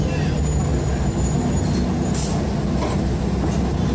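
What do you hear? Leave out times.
City transit bus running steadily, heard from inside the passenger cabin as a continuous low engine drone.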